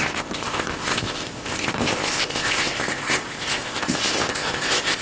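Printer paper crinkling and rustling in a run of irregular small crackles as fingers pinch and push creased pleats into a many-layered origami model.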